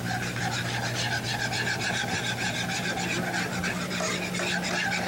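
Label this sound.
stirring spoon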